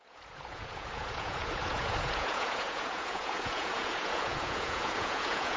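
Water running and splashing steadily, fading in over the first second, with a low rumble underneath that drops away about two and a half seconds in.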